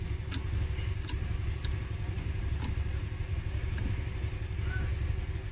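Metal tool clicks from a 10 mm socket tool tightening the positive terminal clamp on an AGM car battery: a quick run of clicks at the start, then single clicks about once a second. A steady low rumble runs underneath.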